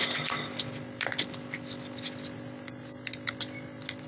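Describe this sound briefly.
Small sheet of paper being folded and creased by hand into a tiny origami boat.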